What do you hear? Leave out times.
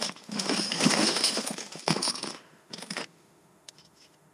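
Small metal scrap pieces (screws, bolts and fittings) clinking and rattling as gloved hands rummage through them in a plastic tote. It comes in three bouts.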